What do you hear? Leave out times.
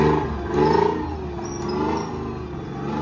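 FV432 tracked armoured vehicle running, with clanks and squeaks from its tracks as it comes off a low-loader's ramp.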